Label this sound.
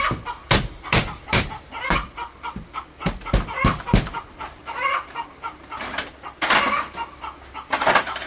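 bamboo knocking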